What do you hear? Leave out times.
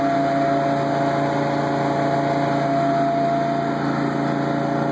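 Ramrod Taskmaster 1150 mini track loader's engine running steadily at about 3,400 rpm, as its tachometer reads.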